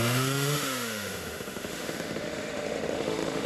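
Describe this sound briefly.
Mildly ported Homelite Super XL Auto two-stroke chainsaw being started: a few short bursts.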